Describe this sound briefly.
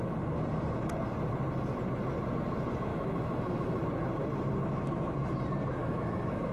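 Steady street noise with a motor vehicle engine idling.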